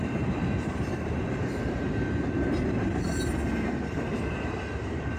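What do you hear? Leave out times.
Double-stack intermodal freight train's container well cars rolling past close by: a steady rumble of steel wheels on rail, with a thin high whine over it and the level swelling and easing a little as cars go by.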